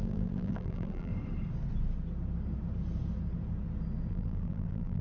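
Diesel semi-truck engine running steadily, a low rumble with no revving.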